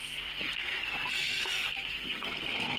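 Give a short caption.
Underwater scuba breathing.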